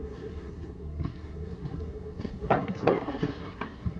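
A few footsteps on a wooden hut floor: one about a second in, then several closer together near the end.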